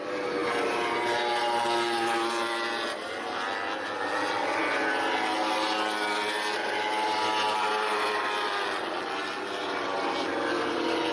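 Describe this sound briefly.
MotoGP racing motorcycles' four-cylinder engines at high revs as several bikes run past on the circuit. Their overlapping notes rise and dip again and again through gear changes.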